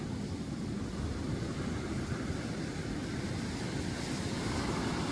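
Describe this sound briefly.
Storm surf breaking on a beach.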